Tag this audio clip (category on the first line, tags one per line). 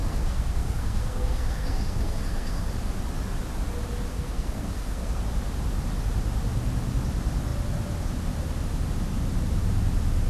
Soundscapes > Nature
alice-holt-forest
artistic-intervention
data-to-sound
modified-soundscape
natural-soundscape
nature
raspberry-pi
soundscape
weather-data